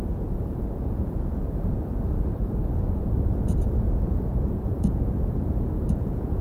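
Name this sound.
ambient rumble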